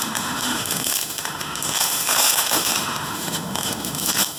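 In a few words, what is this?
card pack wrapper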